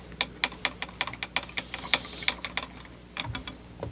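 A quick, uneven run of light clicks, about five a second, easing off briefly about three seconds in before a few more.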